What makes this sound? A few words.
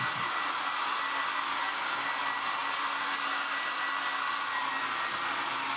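hair dryer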